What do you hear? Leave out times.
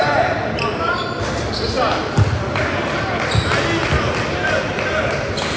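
Basketball game in a large gym: a ball bouncing on the hardwood floor again and again, with players' voices calling out, all echoing in the hall.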